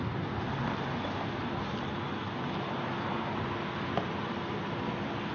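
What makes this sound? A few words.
background noise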